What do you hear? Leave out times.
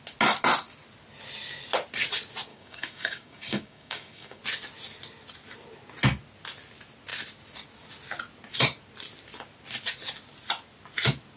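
Lenormand oracle cards being shuffled by hand: faint rapid card flicks and riffles.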